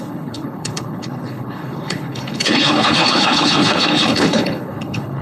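Starter motor cranking the 1985 Buick Century's engine for about two seconds, starting about two and a half seconds in and stopping abruptly without the engine catching. The fuel pump fuse has been pulled, so it cannot start.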